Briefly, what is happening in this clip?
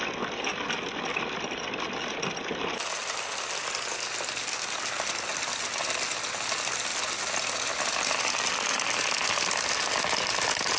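Marbles rolling and rattling along a wooden water marble run, with water running down the course.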